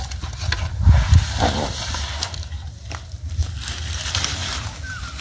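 Water hyacinth leaves and stems crackling and crunching as they are handled and pushed aside in wet mud, with a few sharp clicks and low thumps, loudest between a half and one and a half seconds in.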